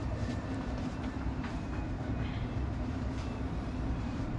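A steady low mechanical drone with a constant hum, and a few faint ticks over it.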